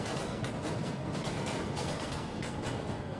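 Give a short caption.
R160B subway train pulling in alongside an elevated platform.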